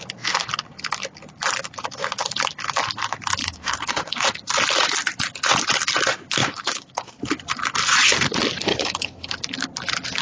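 Clear plastic cellophane sleeve around a pack of paper crinkling and crackling as hands handle it, in irregular bursts with short gaps.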